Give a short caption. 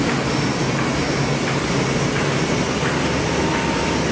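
GS-1080 automatic thermal laminating machine for pre-coated film running: a loud, steady mechanical running noise with faint scattered clicks.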